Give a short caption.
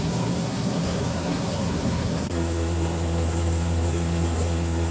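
Piper PA-28's piston engine and propeller droning steadily in cruise, heard inside the cabin.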